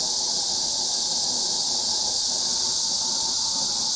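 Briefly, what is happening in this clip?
High-pressure drain jetter running, its hose down a drain: a loud, steady hiss of water jetting through the nozzle.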